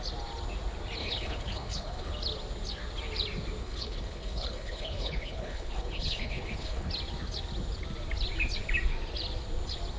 大尖山, Dashan, Shuilin Township - Small rural
Morning in the farmland, Small rural, Village Message Broadcast Sound, Bird sound
Yunlin County, Shuilin Township, 雲154鄉道, 8 May 2018